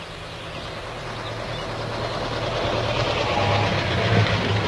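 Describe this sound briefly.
A motor vehicle approaching.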